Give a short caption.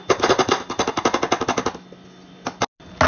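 Kitchen restocking sounds: glass jars and containers handled and set down with many sharp clicks and knocks.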